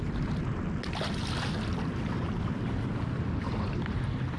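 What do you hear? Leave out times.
Wind rumbling on the microphone over sea washing against shoreline rocks, with a few short sharp clicks.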